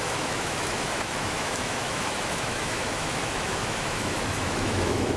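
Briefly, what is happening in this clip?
Steady rain in a thunderstorm, a constant loud hiss.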